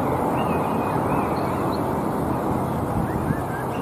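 Steady low rushing background noise with a few faint, short bird chirps scattered through it.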